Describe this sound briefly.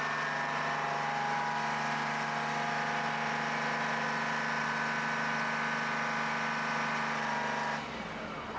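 The crane's engine runs steadily at idle.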